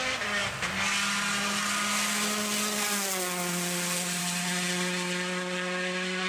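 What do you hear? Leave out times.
Rally car engine running hard at high revs as the car passes on a dirt stage.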